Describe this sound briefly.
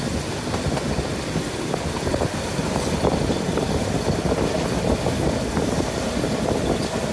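Fiat M4 diesel railcar running steadily along the track: a continuous rumble of wheels and engine, with a few faint clicks, heard from beside an open side window.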